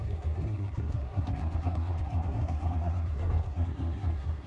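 Mercury 60 hp outboard motor on a small runabout running at low speed as the boat pulls away, a steady low drone.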